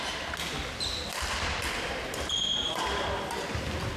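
Badminton rally: several sharp shuttlecock strikes off racket strings, each ringing briefly in a large hall, with two short squeaks of shoes on the wooden court floor.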